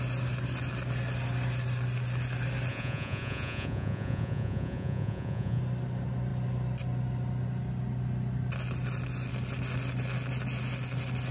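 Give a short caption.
Flux-core MIG welding.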